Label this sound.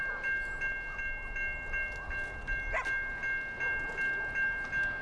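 crossing bell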